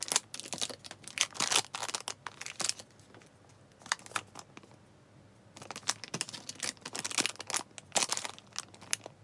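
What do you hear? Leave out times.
Thin plastic slime packets crinkling as they are handled and torn open by hand, in irregular spells of crackling with short pauses.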